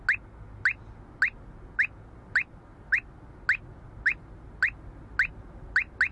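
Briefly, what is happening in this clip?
Uniden R3 radar detector sounding its Ka-band alert.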